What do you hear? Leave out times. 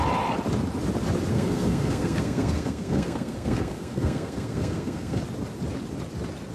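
An orc army marching.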